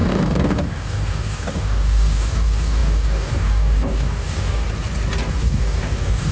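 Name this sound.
truck engine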